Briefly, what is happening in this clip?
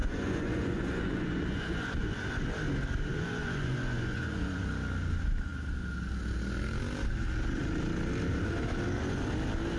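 Motorcycle engine heard from on board on a race circuit, its pitch climbing with each burst of acceleration and dropping back off the throttle, several times over.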